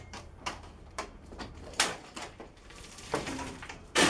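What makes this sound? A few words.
shovel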